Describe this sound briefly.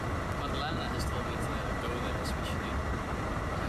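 A man's voice nearly buried under steady, heavy rumbling noise on the microphone, the poor audio of a phone recording in a car cabin. A faint steady high tone runs underneath.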